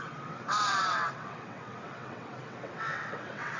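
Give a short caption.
Birds calling loudly and repeatedly, each call a quick series of falling notes, in short spells with brief gaps between them.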